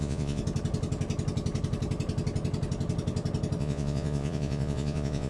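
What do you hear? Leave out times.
Outrigger boat's engine running steadily at a constant speed.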